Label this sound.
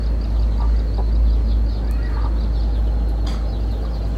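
chicken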